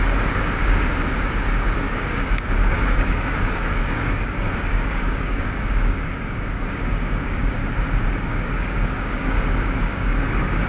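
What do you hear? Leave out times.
Honda CBF500 motorcycle riding along at road speed: wind rushing steadily over the on-board microphone, with the parallel-twin engine running underneath as a low drone.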